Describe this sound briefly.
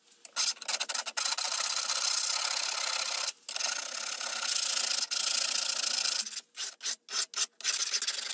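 A rust-pitted steel knife blade being polished by hand, scrubbed back and forth with an abrasive pad as it lies flat on a wooden workbench.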